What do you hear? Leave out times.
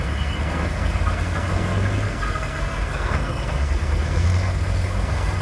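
Fuchs 301 cable excavator's diesel engine running steadily as it digs, its note swelling a couple of times under load.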